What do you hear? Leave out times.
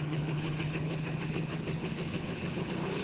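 Turbocharged diesel engine of a John Deere Super Stock pulling tractor running hard on the line, building power as it starts its pull, with black smoke pouring from the stack.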